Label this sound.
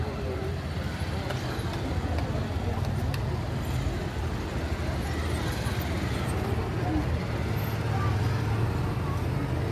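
crowd and engine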